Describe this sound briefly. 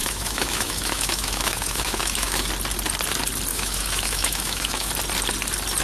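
Water splashing down a cup-style metal rain chain, spilling from each cup into the one below: a steady splashing hiss with many small drips.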